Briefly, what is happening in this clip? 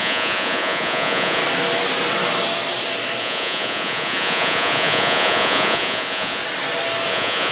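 Shark Rocket UV450 corded vacuum cleaner running steadily, a motor whine over the rush of suction air.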